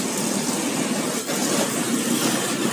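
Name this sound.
traffic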